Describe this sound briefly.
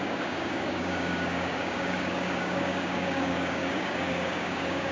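Diesel engine of a CAT 345C hydraulic excavator running steadily, its note shifting as the hydraulics dig, swing and dump. A few knocks come as dirt and rocks drop into a steel dump trailer.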